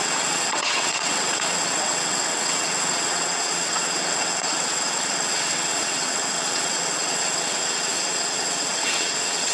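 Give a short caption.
Steady high-pitched drone of forest insects.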